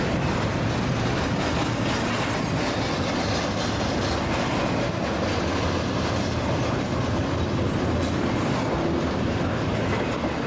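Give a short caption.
Double-stack container well cars of a freight train rolling past at close range: a steady noise of steel wheels running on the rail.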